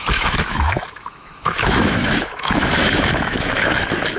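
Breaking surf crashing over a camera at the water's surface: loud rushing, churning white water and low rumble, dipping briefly about a second in, then surging again as the camera is tumbled under the foam.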